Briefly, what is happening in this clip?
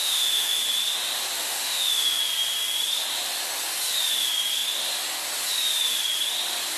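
Angle grinder with a sanding disc running at a high whine while sanding old wooden parquet flooring.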